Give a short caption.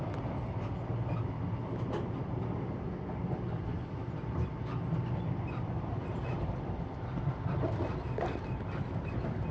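Passenger train running along the line, heard from inside a carriage: a steady rumble of wheels on rail with a faint steady whine.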